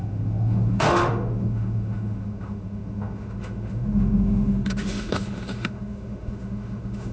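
An engine idles with a steady low hum. About half a second in, a single sharp metallic clang rings briefly, and a short bout of clattering follows a few seconds later.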